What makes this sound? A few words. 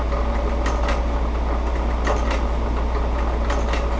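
sewing machine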